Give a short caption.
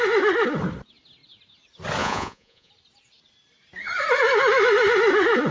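Horse neighing: three long, quavering whinnies, the first falling in pitch, with shorter calls and a brief noisy burst between and after them.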